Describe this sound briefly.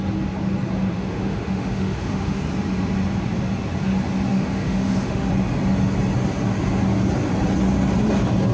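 Melbourne Comeng electric suburban train running into the platform, growing steadily louder as it comes close.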